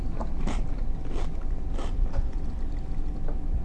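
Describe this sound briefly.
A crunchy snack being bitten and chewed, a run of irregular crunches, over a steady low hum.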